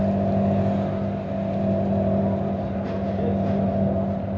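Steady hum and hiss of an open telephone line held on hold, heard through an old recording of a long-distance call: two low steady tones with a haze of line noise.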